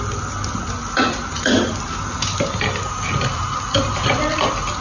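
Garlic being crushed with a metal pestle in a wooden mortar: irregular hollow knocks, the two loudest a little over a second in and about half a second apart, then scattered lighter ones.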